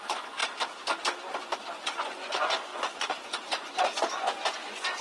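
Miniature ride train's wheels clicking over the rail joints at about four clicks a second as the train runs along.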